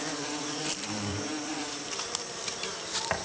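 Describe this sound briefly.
Several orchid bees buzzing around a scent bait: a steady droning hum of overlapping wingbeat tones that waver as the bees move.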